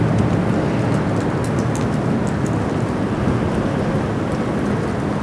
The Drive Westfield Drive Parker Avenue
Over the wall
snowdrops and crocuses
push up through the cold wind
North East England, England, United Kingdom, 4 March 2021, 13:51